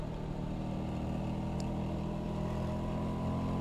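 Vespa P150S scooter's two-stroke single-cylinder engine running at a steady pace while riding.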